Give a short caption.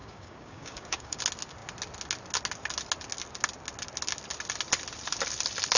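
Rice and tuna sizzling and crackling in a hot frying pan over a small wood-burning stove, with water added to steam the rice, while being stirred.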